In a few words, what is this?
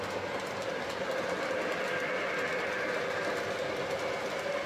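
model train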